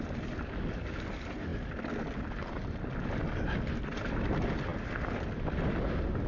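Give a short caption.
Mountain bike descending a rocky dirt trail at speed: tyres rolling and crunching over rocks and the bike rattling, with many small clicks and knocks over a steady low rumble.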